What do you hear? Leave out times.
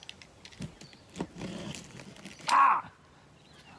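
A knife cutting the packing tape on a large cardboard box.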